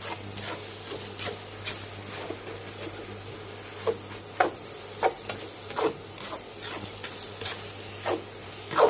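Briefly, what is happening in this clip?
A black spatula scraping and knocking against a stainless honeycomb wok while rice vermicelli and cabbage are stir-fried, in irregular strokes.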